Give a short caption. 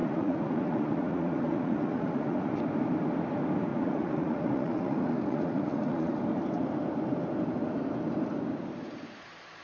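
Airliner cabin noise in flight.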